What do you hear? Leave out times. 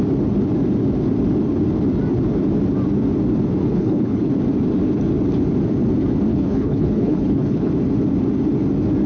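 Steady cabin roar of a Boeing 757-200 climbing out after takeoff: its twin jet engines and the rushing air are heard through the fuselage as a low, even rumble.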